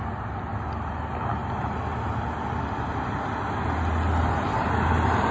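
A car approaching along the street, its engine hum and tyre noise growing steadily louder.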